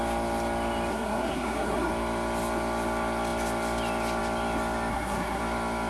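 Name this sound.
hydraulic press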